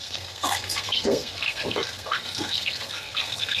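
Egg-battered milkfish (bandeng) sizzling and crackling in hot oil in a wok, with a few knocks and scrapes of a long metal spoon as the pieces are lifted out to drain.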